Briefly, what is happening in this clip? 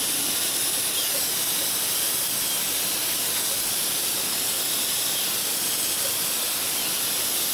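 Gravity-feed paint spray gun hissing steadily as compressed air sprays paint onto a metal gate.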